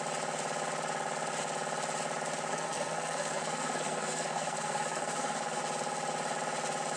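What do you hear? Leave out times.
Cheddar Puffin Mk1 model steam plant running under live steam: the small twin-cylinder engine turning over at a steady, fast rhythm.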